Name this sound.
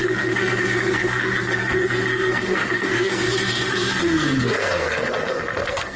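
blender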